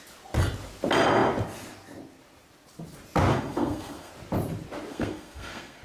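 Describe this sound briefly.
Irregular heavy thuds and knocks, about seven in all.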